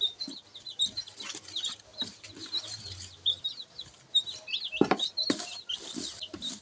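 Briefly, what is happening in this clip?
A wooden spoon stirring maize flour into mashed banana in a plastic bowl, with a few sharp knocks of the spoon against the bowl.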